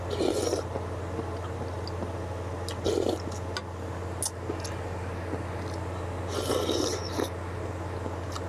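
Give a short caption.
Slurping cold jjamppong broth from a wooden spoon, four short slurps spread out, with light clicks and scrapes of the spoon against a stainless steel saucepan. A steady low hum runs underneath.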